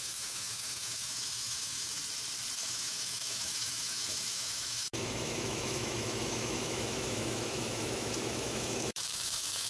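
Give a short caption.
Smashed ground-beef patty sizzling in a hot cast-iron skillet: a steady, high hiss.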